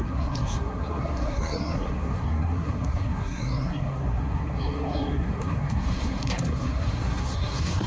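Outdoor background with a steady low rumble and a few faint, short, rising bird chirps, and a single sharp click near the end.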